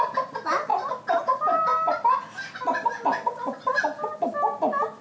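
A toddler imitating a chicken, making a fast run of short, high clucking calls.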